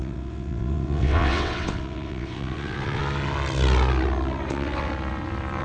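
MSH Protos 700 radio-controlled helicopter in flight, its rotor and motor whine sliding up and down in pitch as it manoeuvres and passes. It swells louder about a second in and again about three and a half seconds in.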